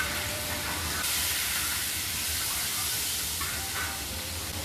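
Steady hissing from a pan on a lit commercial gas range as it is stirred with a ladle, growing louder about a second in, over a low steady hum.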